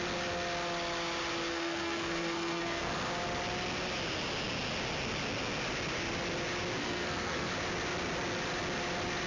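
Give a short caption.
Onboard sound of a GWS Stearman RC model biplane in flight: its motor and propeller give a steady whine under heavy wind rush on the camera's microphone.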